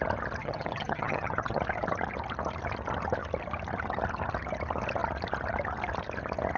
Walking Holme Stream 2
Stereo hydrophones downstream from Holme Moss summit